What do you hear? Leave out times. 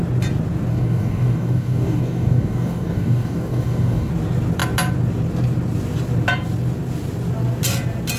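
A steel masher pounds and scrapes pav bhaji on a large flat iron tawa, over a steady low hum.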